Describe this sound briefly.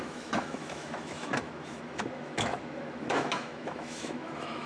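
Ford Crown Victoria dashboard trim panels being pressed and tapped back into place by hand, a string of irregular sharp plastic clicks and knocks as the trim clips seat.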